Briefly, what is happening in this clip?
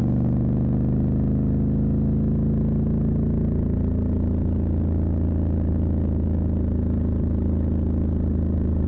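Triumph Scrambler 1200 XC's 1200 cc parallel-twin engine pulling under way.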